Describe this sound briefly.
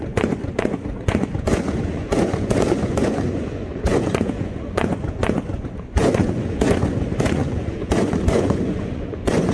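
A 36-shot 500 g fireworks cake firing: a rapid, unbroken run of sharp shots and aerial bursts.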